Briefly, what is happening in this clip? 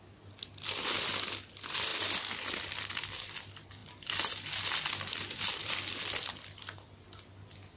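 Clear plastic packaging bag around a squishy toy crinkling as hands handle and turn it over. It comes in about five bouts with short pauses between.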